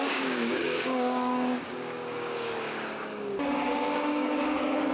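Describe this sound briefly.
BMW hill-climb car's engine running hard under race driving, its note holding and stepping in pitch.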